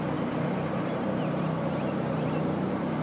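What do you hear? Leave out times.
Steady low hum and rumble of outdoor background noise, with a few faint high chirps now and then.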